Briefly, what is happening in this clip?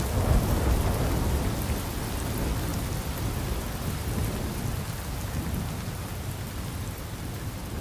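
Steady rain with rolls of low thunder.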